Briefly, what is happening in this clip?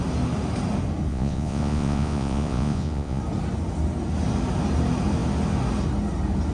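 Cloth-factory machinery running steadily with a deep hum.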